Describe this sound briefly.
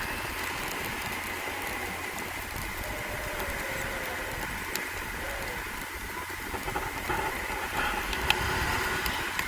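Wind rushing steadily over the action camera's microphone in paraglider flight.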